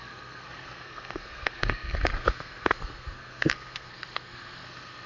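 Water splashing and knocking around a small wooden outrigger boat, with a cluster of sharp splashes and knocks and a few low thumps between about one and a half and three and a half seconds in, over a low steady hum.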